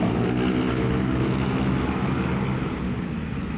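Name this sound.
road traffic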